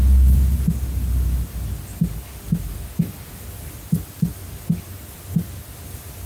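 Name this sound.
knocks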